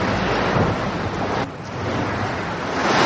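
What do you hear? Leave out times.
A steady rushing noise of wind and surf, swelling and easing.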